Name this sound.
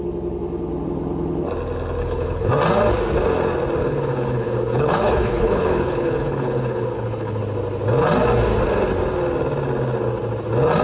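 car engine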